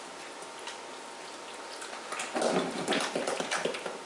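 A utensil stirring thick peanut dressing in a ceramic bowl, scraping and clinking against its sides in quick, irregular strokes that start about halfway through.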